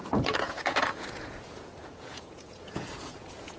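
A few sharp metallic clicks and clinks about half a second and about half a second in, then a faint click about two and a half seconds in: handling noise between shooting strings.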